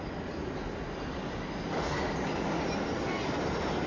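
New York City subway train pulling into an underground station, its rumble growing louder about two seconds in as it comes alongside the platform, with a sharp clack about half a second later.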